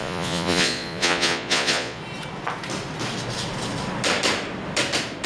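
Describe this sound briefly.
Airsoft pistol shots: sharp cracks fired in quick strings of two to four, with short pauses between strings.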